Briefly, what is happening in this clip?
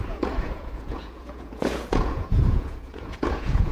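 Tennis rally on a clay court.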